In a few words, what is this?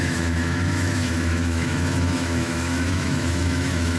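brush cutter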